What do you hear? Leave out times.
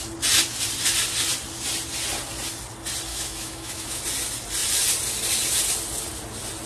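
Irregular rustling and crinkling of handled wrappings while a dog's wet paws are seen to, over a faint steady hum.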